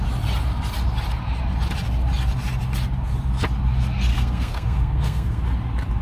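Paper pages of a paperback journal being handled and flipped, with repeated short rustles and a sharp click about three and a half seconds in, over a steady low rumble.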